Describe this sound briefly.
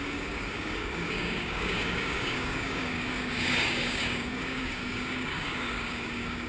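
Jet ski engine running at a steady cruising speed, its pitch shifting slightly now and then.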